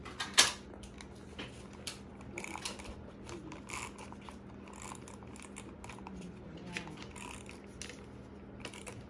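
Handheld vellum tape runner laying adhesive along paper: soft rolling and rubbing with scattered small clicks, and one sharp click about half a second in.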